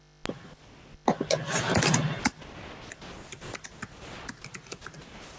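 A few faint clicks and taps over a video-call microphone, one near the start and a cluster about one to two seconds in, amid near silence.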